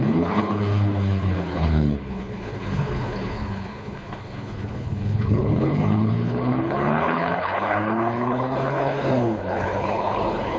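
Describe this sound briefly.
Ford F-150's 3.5L twin-turbo EcoBoost V6 through a Flowmaster American Thunder cat-back exhaust with a Super 40 muffler and dual tailpipes.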